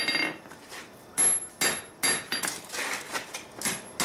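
Hand hammer striking a red-hot railroad spike on a steel anvil, drawing it narrower. One blow at the start rings briefly. After a short pause comes a steady run of blows, about two and a half a second.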